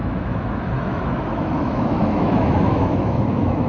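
Street traffic noise with a vehicle passing on the road alongside, swelling to its loudest about two to three seconds in and then fading.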